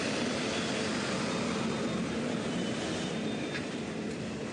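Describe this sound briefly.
Freight train of tank wagons passing close by: the steady rumble and rattle of wagon wheels on the rails.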